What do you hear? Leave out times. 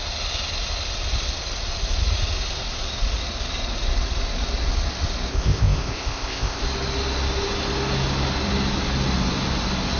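Urban street traffic: a motor vehicle's engine running and passing.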